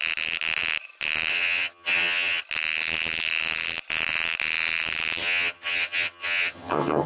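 Ball-peen hammer striking copper wire on a steel bench block, sped up twenty times so the blows run together into a continuous high metallic buzz broken by short gaps. The buzz stops near the end, followed by one louder single knock.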